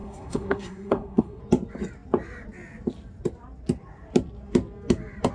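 A large knife scaling a sankara (red snapper) fish against a wooden cutting block, in quick repeated strokes that each give a sharp click, about three a second.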